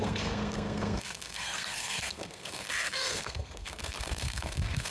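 Plastic stretch wrap crinkling and tearing as it is cut with scissors and pulled off a tabletop, in irregular rustles with several sharp rips and snips in the second half. For about the first second there is a steady low hum.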